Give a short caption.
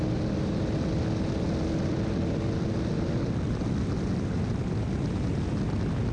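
Camaro Z28's LS1 V8 pulling the car up to speed.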